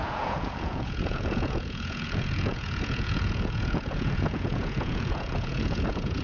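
Wind buffeting the microphone while riding a bicycle, a heavy fluctuating rumble, with scattered small clicks and rattles.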